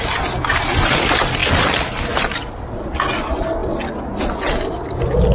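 Irregular scraping and rustling of a climber moving over rock and gear, with a sharper crunch about two seconds in. A low steady rumble comes in about five seconds in.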